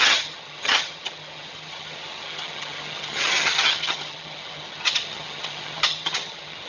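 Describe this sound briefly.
Hard plastic dash-trim and mounting-bracket pieces clicking and clattering as they are handled and fitted together, in short irregular bursts, with a steady low hum underneath.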